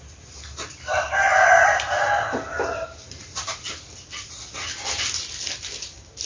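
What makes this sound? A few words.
rooster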